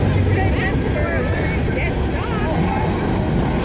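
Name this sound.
freight train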